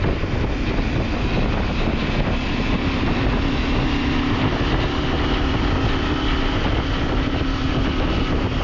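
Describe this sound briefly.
KTM 890 Adventure's parallel-twin engine running under way, its note rising and falling with road speed, with wind rushing over the camera microphone.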